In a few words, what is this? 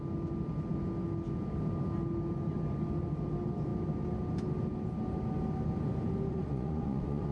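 jet airliner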